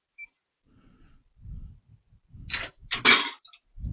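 Scrapes and clicks of a laser cutter's metal parts being moved by hand, soft at first, then two short louder rasping bursts about three seconds in.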